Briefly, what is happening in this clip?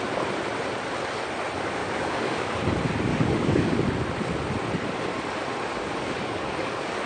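Sea surf washing over a rocky shoreline, with wind buffeting the microphone.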